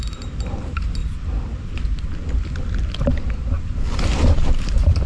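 A hooked fish being reeled in on a spinning reel and swung onto dry leaves: fine clicking from the reel in the first second, then a few thumps and dry-leaf rustling in the second half, over a steady low rumble.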